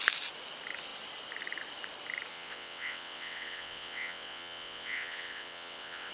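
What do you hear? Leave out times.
A thick block of meat sizzling loudly on a hot iron plate over a grill.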